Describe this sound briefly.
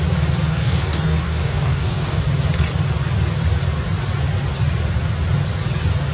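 Steady low rumble and hiss of outdoor background noise, with a few faint, brief high-pitched ticks.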